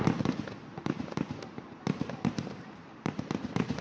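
Aerial fireworks shells bursting: about a dozen sharp bangs in quick, irregular succession over a low, continuous rumble.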